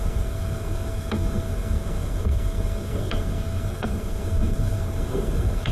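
Computer mouse clicking, about six single sharp clicks spaced roughly a second apart, over a faint steady electrical hum.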